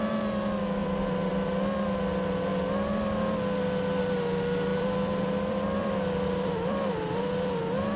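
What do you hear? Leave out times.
FPV racing quadcopter's electric motors and propellers, heard from the onboard camera as a steady buzzing whine whose pitch rises and falls as the throttle changes.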